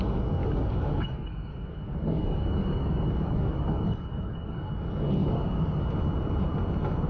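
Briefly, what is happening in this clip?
R42 subway train running over the Williamsburg Bridge tracks: a steady, loud rumble of wheels on rail, with a thin high tone throughout.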